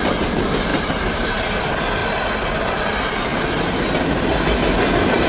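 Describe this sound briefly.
Freight cars rolling past close by: a steady rumble of steel wheels on rail with wheels clacking over the rail joints.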